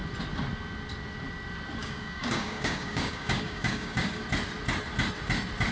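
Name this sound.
hydraulic breaker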